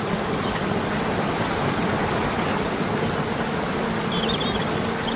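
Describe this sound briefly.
Steady rush of a cascading forest waterfall, with a low steady hum under it and a few clusters of high chirps.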